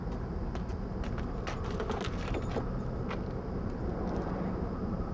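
Steady low outdoor rumble, with a few small clicks and rattles about two seconds in.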